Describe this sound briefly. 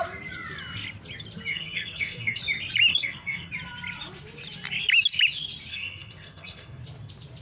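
Caged tailorbird (the rufous-capped 'prenjak kepala merah') singing hard.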